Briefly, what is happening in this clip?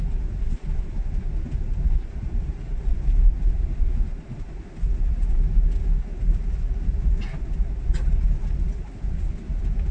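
Airliner cabin noise while taxiing after landing: a steady low rumble from the jet engines and the wheels rolling over the taxiway.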